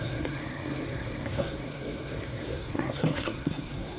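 A few short, sharp clicks and knocks, clustered about three seconds in, over a steady background with a thin high-pitched whine.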